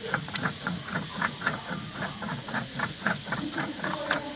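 A frog croaking in a fast, even run of about four to five calls a second, stopping a little over three and a half seconds in, over a steady high-pitched insect trill.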